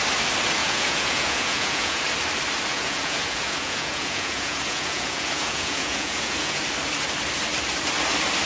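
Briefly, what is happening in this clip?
PET bottle label remover machine running with a load of plastic bottles churning inside its studded drum: a dense, steady clatter-hiss.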